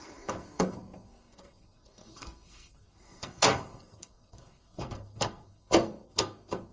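Knocks and clicks of a washing machine's back panel being handled and pressed into place on the cabinet. The loudest knock comes about three seconds in, and a quick run of them follows near the end.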